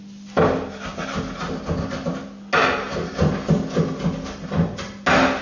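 Wood being rubbed and scraped in three bouts, each starting with a sharp knock, as dust and wood chips are cleared out of the latch holes drilled in a wooden door.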